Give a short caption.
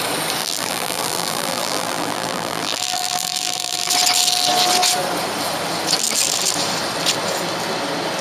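Electric model train running along the track, a steady rumble and rattle.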